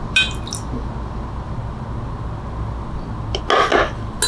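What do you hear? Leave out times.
An enamel mug and a wire pour-over coffee dripper clinking as they are handled.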